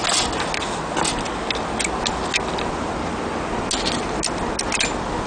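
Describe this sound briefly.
Scattered sharp clicks and knocks of an antique Singer sewing machine head being handled and tipped over on a table.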